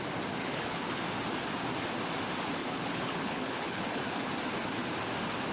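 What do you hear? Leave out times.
A forest stream cascading over rocks: a steady, even rush of white water.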